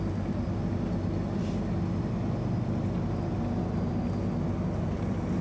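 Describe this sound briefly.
Heavy lorry's diesel engine running steadily at cruising speed, with tyre and road noise, heard from inside the cab.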